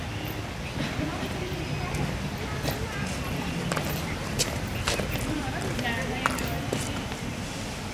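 Indistinct voices of a group of people talking, with a scatter of short, sharp clicks and taps in the middle seconds.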